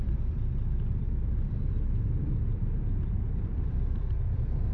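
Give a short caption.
Freightliner semi-truck's diesel engine running steadily under way, heard from inside the cab as a continuous low sound with road noise.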